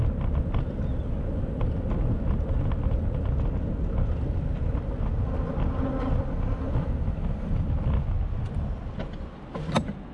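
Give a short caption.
Street traffic and road rumble heard while riding a bicycle in city streets.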